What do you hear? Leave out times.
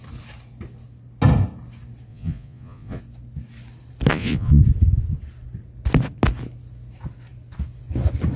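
A few dull knocks and thumps from an upholstered armchair being handled and moved on carpet.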